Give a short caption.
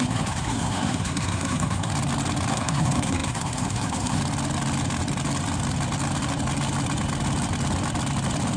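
Nostalgia top fuel dragster engine, just started on alcohol, idling very loudly and steadily in the pits.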